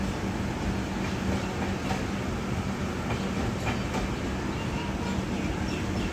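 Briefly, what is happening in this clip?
LHB air-conditioned passenger coaches rolling past on the track: a steady rumble of wheels on rail, with scattered clicks over the rail joints.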